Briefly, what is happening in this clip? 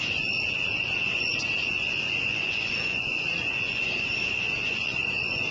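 A chorus of crickets on a summer evening: one steady, unbroken high-pitched trill that does not change.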